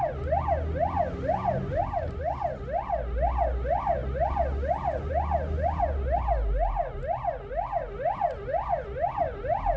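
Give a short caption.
Ambulance siren in a fast yelp.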